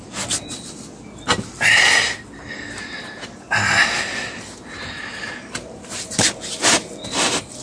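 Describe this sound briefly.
Tyre being worked by hand on an alloy wheel rim: scattered knocks and thunks with short scraping, creaking sounds of rubber pressed against the rim.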